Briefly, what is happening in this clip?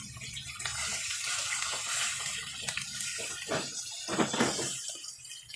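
Salmon steaks sizzling in a nonstick wok, frying with no added oil, with scattered clicks and scrapes of a silicone spatula against the pan.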